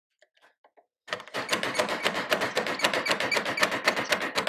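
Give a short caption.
A Herzberg double-barrel bassoon reed profiler cutting cane: its blade scrapes the cane in rapid clicking strokes as the carriage is worked back and forth.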